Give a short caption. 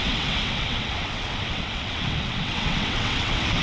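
Wind rushing over the microphone of a camera mounted on the outside of a car moving at road speed, with steady tire and road rumble underneath.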